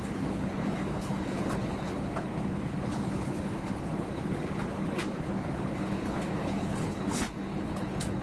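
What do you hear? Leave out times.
Steady airliner cabin drone inside an Airbus A319: a constant low hum with a few faint clicks.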